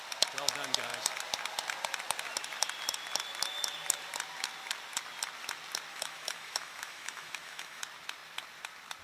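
A large audience clapping, with a few voices cheering about half a second in. The applause builds quickly, then slowly thins out.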